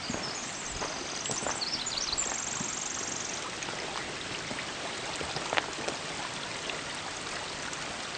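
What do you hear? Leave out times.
Steady rush of a mountain creek running over rocks, with footsteps crunching on a gravel trail and occasional clicks of boots on stone.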